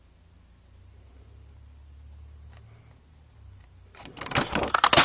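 A low rumble for the first few seconds, then, about four seconds in, green cardstock rustling and clattering against a handheld Stampin' Up leaf punch, with a sharp snap near the end as the punch cuts out a leaf.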